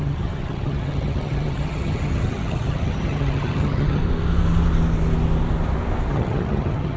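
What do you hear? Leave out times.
A city bus passing at low speed.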